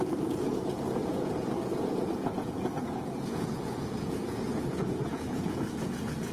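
Engine of a small narrow-gauge locomotive running steadily, heard from the open passenger car coupled just behind it.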